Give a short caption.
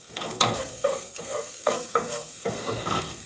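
Chopped garlic lightly frying in butter in a nonstick saucepan, stirred with a plastic spoon.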